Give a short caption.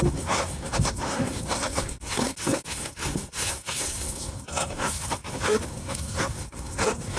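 A man panting and sobbing heavily, over the scrape and knock of a shovel digging into soil.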